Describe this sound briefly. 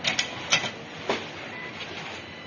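A Kaspi Bank ATM being operated: scattered sharp clicks and knocks from its slots and mechanism, with a few faint short beeps, over steady shop background noise.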